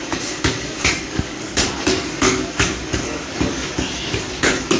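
A run of sharp, irregular knocks, about two to three a second, over a steady low hum, starting a little under half a second in.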